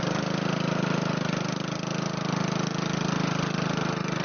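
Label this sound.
lawn tractor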